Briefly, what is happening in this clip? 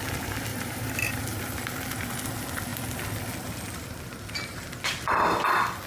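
Beaten eggs sizzling in a hot oiled frying pan as they are poured over sautéed vegetables, the sizzle fading as the omelet sets.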